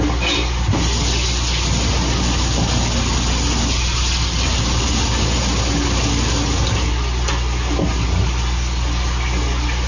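Water running from a tap for about six seconds and then shut off, as a freshly shucked scallop is rinsed; a few light knocks follow near the end.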